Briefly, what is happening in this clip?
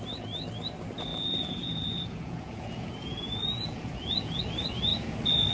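Car alarm sounding.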